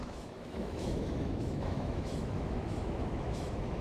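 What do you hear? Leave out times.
Sea surf breaking and washing over shoreline rocks, mixed with wind rumble on the microphone.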